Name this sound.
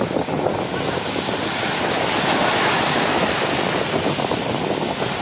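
sea waves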